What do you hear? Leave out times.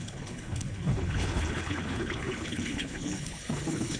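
A scuba diver breathing through a regulator, heard through an underwater camera housing.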